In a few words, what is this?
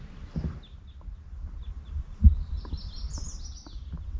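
bird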